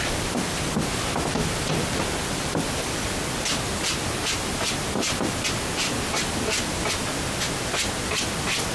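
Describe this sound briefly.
Wide hake dyeing brush swept back and forth over stretched cloth, laying on the madder ground colour.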